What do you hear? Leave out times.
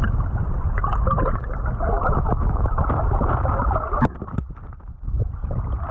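Rushing water of a small mountain stream, a loud even hiss.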